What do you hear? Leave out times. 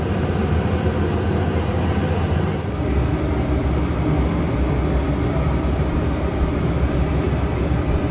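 Kitchen range hood exhaust fan running: a steady rushing drone with a low hum.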